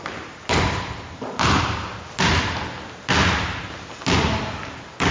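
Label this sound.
basketball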